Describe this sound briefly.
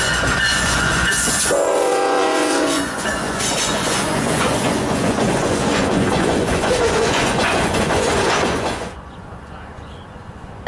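Iowa Interstate GE ES44AC diesel locomotive sounding four blasts of its air horn as it approaches, with a bell ringing underneath.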